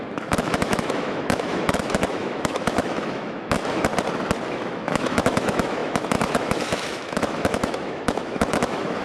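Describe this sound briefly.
Consumer firework batteries firing in a finale, with shot after shot launching and aerial bursts crackling densely over one another.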